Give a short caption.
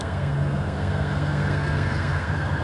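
Diesel-electric freight locomotives running under power as they approach and pass. The low engine drone grows steadily louder.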